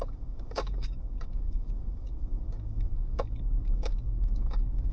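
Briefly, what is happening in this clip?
Car driving slowly along a gravel road, heard from inside the cabin.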